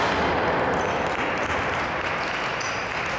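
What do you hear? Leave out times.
Basketball game on a hardwood court.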